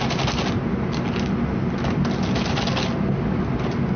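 Plastic zip-top bag crinkling in a few short spells of crackly rustling as it is pressed by hand onto a wet painted canvas and lifted off.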